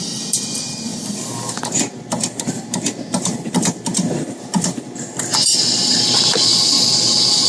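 Irregular clicks and ticks of a claw machine's mechanism being worked, then a steady hiss from about five and a half seconds in that stops near the end.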